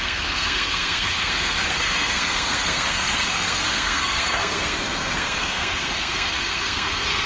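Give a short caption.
Jaguar XJ6 straight-six engine running steadily with the bonnet open.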